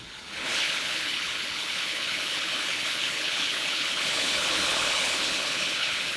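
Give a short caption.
A steam locomotive venting steam.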